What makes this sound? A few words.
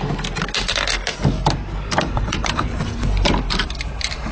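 van door lock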